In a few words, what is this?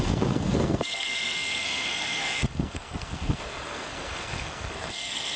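radio receiver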